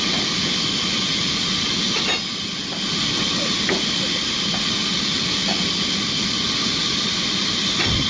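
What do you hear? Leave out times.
Large sawmill band saw running steadily and cutting lengthwise through a log on the carriage: a continuous, high-pitched rasping noise, with a few light knocks.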